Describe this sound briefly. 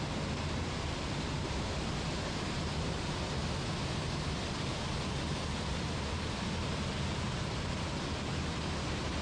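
Steady rush of water from a river rapids ride's large artificial waterfall and the flowing channel around the raft.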